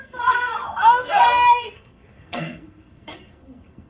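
A child's high voice making wordless sounds that slide up and down in pitch for about two seconds, followed by two short breathy bursts, like coughs or huffs, in the quieter second half.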